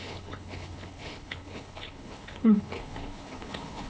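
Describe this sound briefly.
A bite into a dry chocolate wafer.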